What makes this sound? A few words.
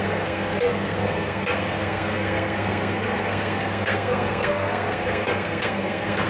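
clicks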